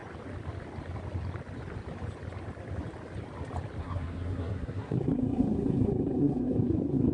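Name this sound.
motor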